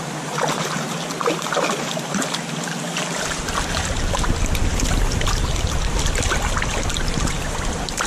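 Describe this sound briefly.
Steady rush of a shallow creek's flowing water.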